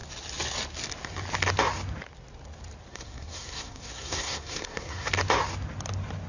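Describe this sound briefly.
Crackling and rustling handling noise from gloved hands working on the snowy ground, with a low rumble of wind on the microphone.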